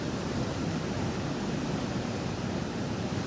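Steady low noise of traffic driving through a road tunnel: engines and tyres on a wet road, with a large truck running alongside.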